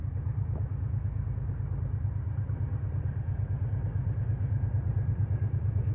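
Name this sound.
engine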